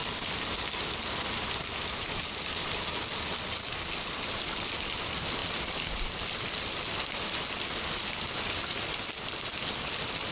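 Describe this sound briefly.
Heavy downpour: a steady, even hiss of rain pouring onto the road, pavement and grass, with scattered drop impacts.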